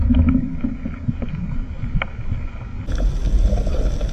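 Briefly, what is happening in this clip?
Muffled underwater noise picked up by a camera in a waterproof housing as the diver moves through the water: a steady low rush with a few light clicks.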